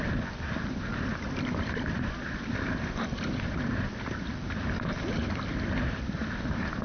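Stand-up paddleboard paddle strokes: the blade dipping and pulling through choppy lake water with splashing and lapping at the board, under a steady rush of wind. A few short sharp knocks, the loudest about five and seven seconds in.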